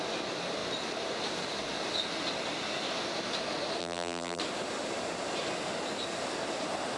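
1965 PA-1 PATH subway car running at speed through a tunnel, heard from inside the car: a loud, steady rumble of wheels on rail, with brief high squeaks every second or so.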